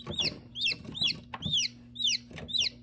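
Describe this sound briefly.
Newly hatched chicks peeping.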